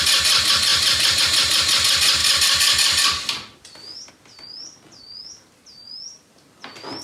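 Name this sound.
quad bike starter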